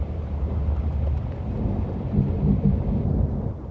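A low, steady rumble with a faint hiss over it, and a faint low hum a little past halfway.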